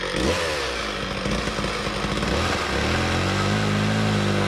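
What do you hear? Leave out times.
Two-stroke petrol chainsaw cutting into a wooden log. The engine revs high and its pitch sags and recovers again and again as the chain bites into the wood. It eases off briefly a couple of times before cutting again.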